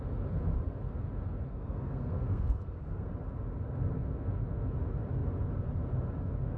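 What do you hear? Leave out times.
Steady low rumble of a car driving along a highway, with road and engine noise heard from inside the cabin.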